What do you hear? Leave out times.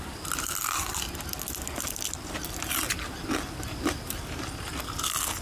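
Crisp shell of a fried giant water bug cracking and crunching as it is pulled apart and chewed, in sharp irregular crackles.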